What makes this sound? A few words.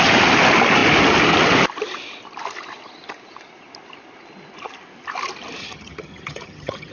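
river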